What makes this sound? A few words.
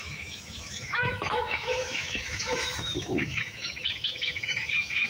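bird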